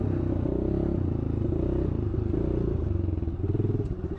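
Engine of a 110cc clutch-shift pit bike running under way. It holds a fairly steady note, and the pitch rises and falls near the end as the throttle changes.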